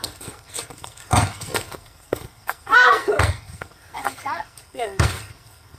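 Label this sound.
basketball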